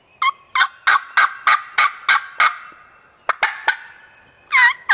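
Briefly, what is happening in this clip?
Mature wild turkey gobbler gobbling hard, in two loud rattling gobbles.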